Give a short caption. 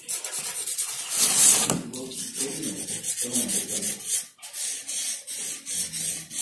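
Pencil shading on drawing paper: fast back-and-forth scratching strokes that keep up with short pauses.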